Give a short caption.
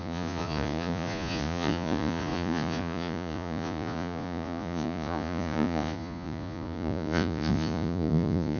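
Aluminum boat being launched off its trailer.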